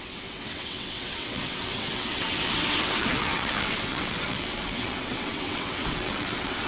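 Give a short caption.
Model train running along the track.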